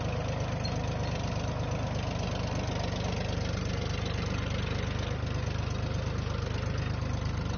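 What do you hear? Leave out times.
Farm tractor's diesel engine running steadily, heard up close from the seat as the tractor drives across the field.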